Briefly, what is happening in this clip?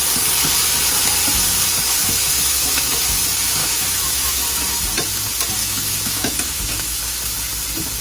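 Chopped onion sizzling in a stainless steel frying pan, stirred with wooden chopsticks that click against the pan now and then.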